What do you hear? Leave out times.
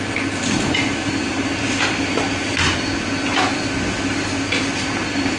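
Scattered light clicks and taps of hands handling the plastic housing, cover and circuit board inside an opened Vivicine M20 projector.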